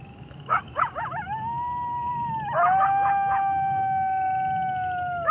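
Coyotes yipping and howling: a few quick yips about a second in, then long howls held at a steady pitch, with a second, louder howl joining a few seconds in and both dropping away near the end. Frogs and toads trill faintly behind.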